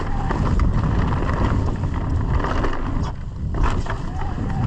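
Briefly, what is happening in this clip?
Mountain bike riding fast down a dirt trail: steady wind rush on the helmet or chest camera's microphone mixed with tyre noise over the ground, and scattered sharp knocks and rattles from the bike over rough terrain.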